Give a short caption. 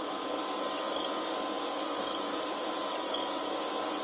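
Surface grinder wheel grinding steel blocks on a pass of about three thou: a steady, loud grinding hiss with a hum underneath.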